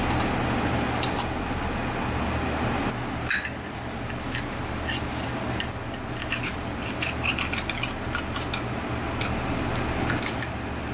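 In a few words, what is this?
scallop shucking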